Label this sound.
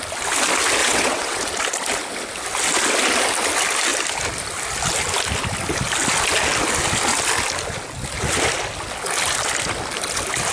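lake waves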